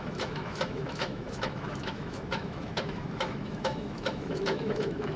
Howling flagpoles, Pirita Harbor Tallinn
flagpoles knocking and howling in the wind on the Pirita Harbor